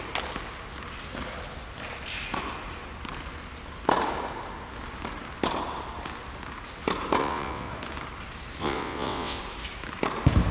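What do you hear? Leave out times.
Tennis rally on an indoor hard court.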